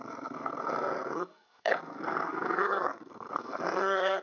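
French bulldog growling: two long growls of about two seconds each, then a short one near the end that rises in pitch.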